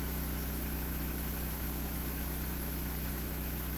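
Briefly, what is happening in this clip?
Portable band sawmill running steadily, its engine held at speed as the band blade cuts lengthwise through a log.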